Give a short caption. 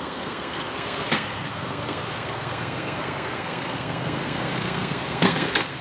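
Street traffic passing.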